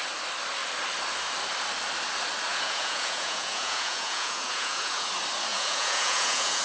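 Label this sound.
pet dryer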